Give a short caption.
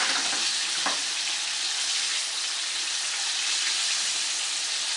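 Breaded chicken pieces deep-frying in a wok of hot oil: a steady sizzle.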